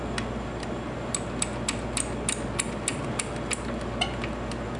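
Ratchet wrench clicking in a run of about four clicks a second, snugging up the camshaft cap bolts by hand ahead of torquing.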